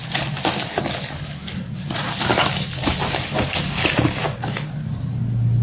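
Bubble wrap and plastic packaging crinkling and rustling under hands, in irregular crackles that stop about four and a half seconds in, leaving a steady low hum.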